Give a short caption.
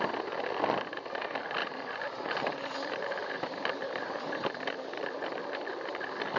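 Plarail battery-powered toy train running on plastic track, heard from on board: its small motor and gearbox whirring steadily with a constant fine clatter of wheels over the track.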